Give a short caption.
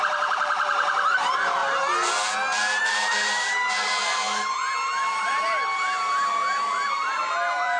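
Several emergency vehicle sirens on passing fire trucks and ambulances sounding at once, slow wails and fast yelps rising and falling over one another.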